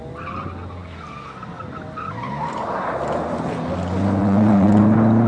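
Rally car engine revving hard as the car slides through a gravel corner, with gravel and grit spraying from the tyres. The engine note rises and falls at first, then holds steady and loud near the end as the car passes close.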